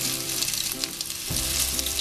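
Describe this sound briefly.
Crushed ginger and garlic hitting hot coconut oil and frying.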